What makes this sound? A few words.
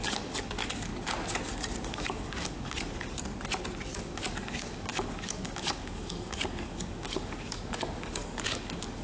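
playing cards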